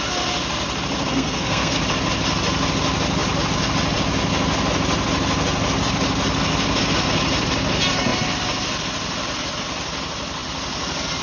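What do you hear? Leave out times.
Homemade bandsaw mill running steadily, its band blade ripping through teak wood as slabs are fed through.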